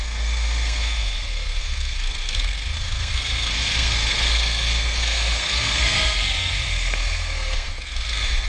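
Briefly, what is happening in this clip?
Go-kart driven at speed, heard from an onboard camera: heavy wind rumble on the microphone, with the kart's motor pitch rising and falling through the corners.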